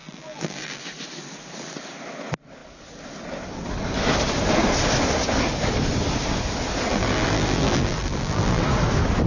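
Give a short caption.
Wind rushing over the camera's microphone and snow scraping under the edges while riding fast downhill on a groomed piste.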